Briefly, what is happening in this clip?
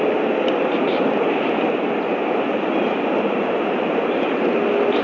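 Steady, loud rushing background noise picked up by the outdoor nest camera's microphone.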